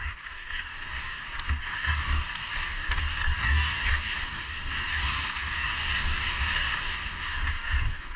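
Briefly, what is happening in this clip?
Mountain bike descending a gravel trail: wind buffets the helmet camera's microphone while the tyres rumble and crunch over loose stones, with frequent clicks and knocks as the bike rattles over bumps.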